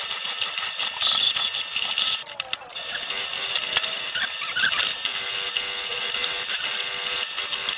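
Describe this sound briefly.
Wire wheel brush spinning in a drill press, scouring old paint off a rice cooker's painted metal outer shell.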